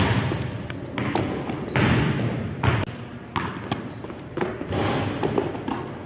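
Basketball bouncing on a hardwood gym floor: about eight separate thuds at an uneven pace, each echoing in the hall. A few short high squeaks come between the second and fourth thuds.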